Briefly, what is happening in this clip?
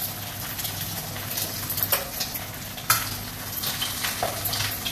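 Hot oil sizzling in a kadai on a gas burner.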